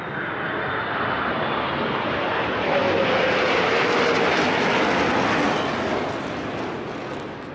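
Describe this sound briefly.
Formation flyover of two jet aircraft.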